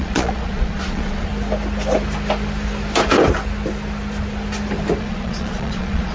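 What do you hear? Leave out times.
Scattered knocks and clunks of plastic engine-bay parts being handled.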